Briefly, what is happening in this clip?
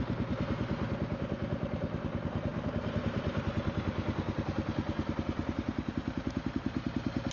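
Kawasaki KLR650's 651cc liquid-cooled, carbureted single-cylinder engine idling with an even firing beat through its FMF Powerbomb exhaust.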